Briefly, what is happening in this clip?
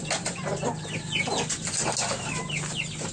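Roosters pecking feed from a bowl on a dirt floor, their beaks striking it in irregular sharp taps, with soft clucking between.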